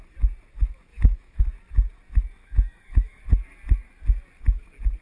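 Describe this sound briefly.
A runner's own strides picked up through a body-worn GoPro.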